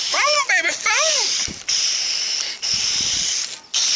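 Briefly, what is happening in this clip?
Garden-hose foam gun spraying car-wash foam onto a truck: a steady hiss that cuts out briefly several times.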